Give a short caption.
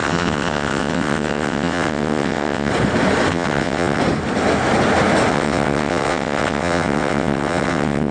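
TU2 narrow-gauge diesel locomotive running with a train of flat wagons, its engine sounding under the steady clatter of wheels over the rail joints.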